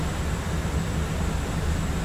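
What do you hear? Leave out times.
Steady in-flight airplane cabin drone: a constant low engine rumble with rushing air, and a faint high steady whine above it.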